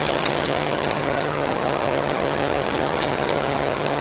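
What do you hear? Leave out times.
Steady hubbub of a large exhibition hall full of people, with faint scattered light ticks from a model train's wheels running over the rail joints.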